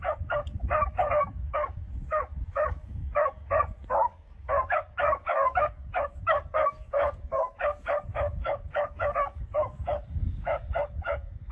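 Beagles barking on a scent trail: a rapid, steady string of short chop barks, about three a second, that stops near the end.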